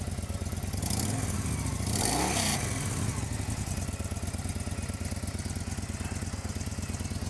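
2014 Victory Judge's 1731 cc air-cooled V-twin idling steadily, freshly started and not yet warmed up. Between about one and three seconds in, its pitch rises and falls as the engine is briefly revved.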